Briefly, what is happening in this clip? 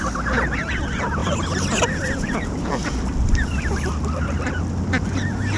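A flock of Canada geese honking, many short calls overlapping on and off throughout.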